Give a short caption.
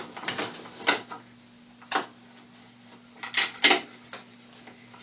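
Wooden blocks and tools being handled at a benchtop drill press: irregular knocks, clicks and light clatter, a few of them sharper, over a steady low hum.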